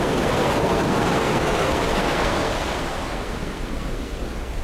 台南市南區喜南里, Taiwan - Sound of the waves
On the beach, Sound of the waves
Zoom H6 +Rode NT4
Tainan City, Taiwan, 18 February 2017